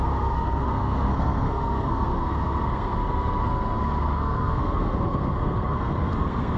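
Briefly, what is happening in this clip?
Racing kart's small single-cylinder engine held at high revs under throttle. It is a steady drone whose pitch drifts slowly up and down through the corners, with wind rumble on the kart-mounted camera's microphone.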